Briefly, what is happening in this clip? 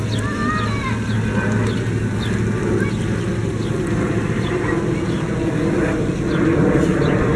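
Steady rushing outdoor noise with a low rumble, broken by a few short voice sounds.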